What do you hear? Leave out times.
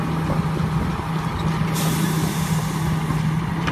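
Heavy diesel engines of a semi-trailer dump truck and an excavator running steadily.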